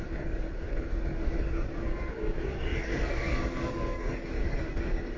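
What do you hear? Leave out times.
Yamaha motorcycle riding at a steady cruise: the engine runs at an even pitch under heavy wind rumble on the microphone.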